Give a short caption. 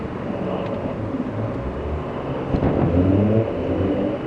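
Sped-up harbour ambience: engine and traffic rumble with shifting hums.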